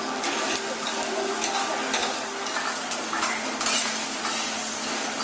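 Food sizzling on a hibachi (teppanyaki) steel griddle, with metal spatulas scraping and clicking on the hot plate as vegetables and fried rice are stirred.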